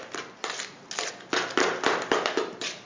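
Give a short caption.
Spoon stirring thick cupcake batter in a plastic mixing bowl.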